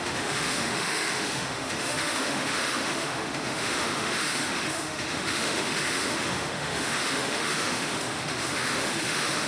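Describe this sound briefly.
Autorack freight cars rolling past at track speed: steady loud rumble and clatter of steel wheels on rail.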